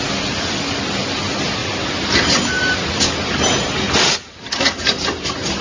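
Semi-automatic wire seal loading, stripping and crimping machine cycling on a wire: a steady mechanical noise, then a string of clicks and knocks from about two seconds in, a loud burst a little past four seconds, and a quick run of clicks near the end.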